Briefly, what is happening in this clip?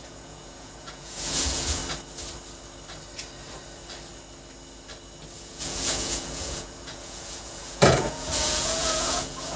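Plastic bag crinkling as it is opened and filled with cottage cheese, with a spoon scraping in a plastic bucket, in several short bursts separated by quiet.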